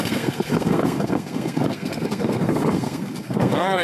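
Onlookers' voices over an ATV engine running. Near the end a voice rises into a loud call or laugh.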